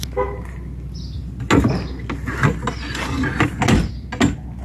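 Stainless steel swim-platform boarding ladder being swung down from its folded position on the boat's teak platform, clanking as it drops into place. There are a few sharp metal knocks, the loudest about four seconds in.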